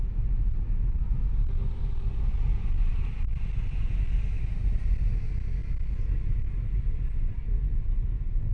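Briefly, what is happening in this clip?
Loud, steady low rumble of wind buffeting the phone's microphone in a moving car, mixed with the car's road noise.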